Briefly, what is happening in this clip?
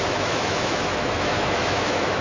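Steady, even rushing noise of factory machinery.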